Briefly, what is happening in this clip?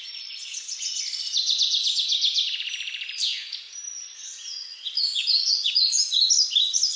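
Birdsong: rapid trills alternating with clusters of short, sharp falling chirps, phrase after phrase, with no low background sound beneath it.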